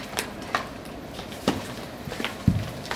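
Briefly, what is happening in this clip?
Scattered footsteps and shuffling of people moving on a wooden floor in a quiet room.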